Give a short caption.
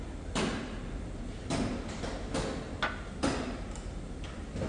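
Irregular metallic knocks and clanks, about seven of them, as crumpled front-end sheet metal of a wrecked car is handled and worked by hand.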